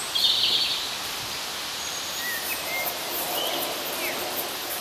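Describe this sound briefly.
Garden birds chirping over steady outdoor background noise.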